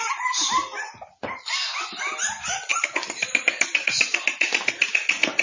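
A litter of young Frenchton puppies whining and yelping, many short high cries overlapping. About halfway through they turn into a fast string of sharp yips, about ten a second, the loudest part.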